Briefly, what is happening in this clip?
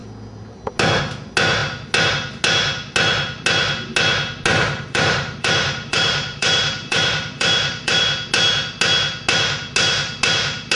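Blacksmith's hand hammer striking red-hot iron on the back edge of an anvil.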